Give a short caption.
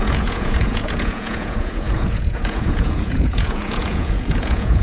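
Mountain bike riding along a dirt trail: tyre noise and the bike rattling, with many small knocks, under wind rumbling on the microphone.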